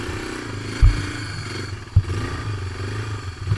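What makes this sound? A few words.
ATV engine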